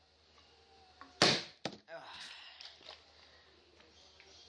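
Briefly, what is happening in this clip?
A partly filled plastic water bottle landing hard after flips.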